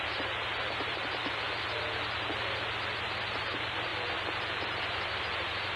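Radio static: a steady, even hiss that switches on abruptly, as from a scanner with the squelch open and no one transmitting, over a low steady hum.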